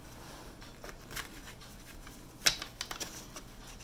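Wooden frame strips handled and pushed together on a plastic-coated tablecloth: faint scraping and small taps, with one sharp click about two and a half seconds in as the pieces are fitted together.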